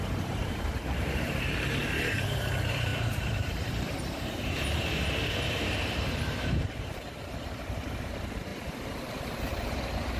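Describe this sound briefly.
Town-centre road traffic: cars and double-decker buses running past in a steady rumble.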